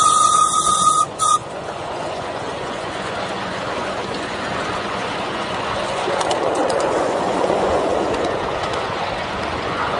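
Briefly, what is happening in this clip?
A 5-inch gauge live-steam locomotive running, with steady rail and wheel noise.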